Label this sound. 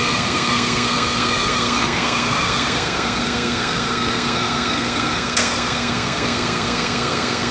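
robot motor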